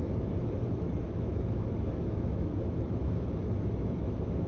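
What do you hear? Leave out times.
Loud, steady machinery drone with a low hum, unchanging throughout.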